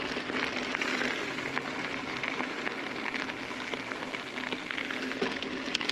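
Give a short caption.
Mountain bike tyres rolling over a gravel and dirt road: a steady crackling crunch that runs on without a break.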